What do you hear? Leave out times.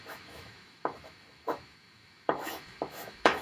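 Chalk drawing on a chalkboard: a string of short, sharp strokes and taps at an uneven pace.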